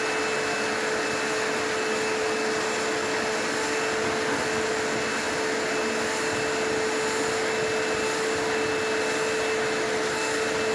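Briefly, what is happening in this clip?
Vacuum cleaner running steadily with a brush attachment on its hose, drawing loose fur off a Siberian husky as it is brushed. A steady rush of air with an even hum under it.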